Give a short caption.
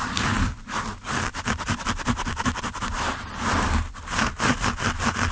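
Fingertips and nails scratching a foam microphone windscreen at close range: a dense, rough scratching with a deep low rumble from the handled mic.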